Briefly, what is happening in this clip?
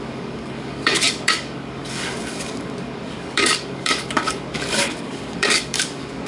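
Metal gallon can clinking irregularly, about a dozen sharp metallic taps, as a paint brush is dipped into thick paint stripper and wiped against the can's rim between strokes.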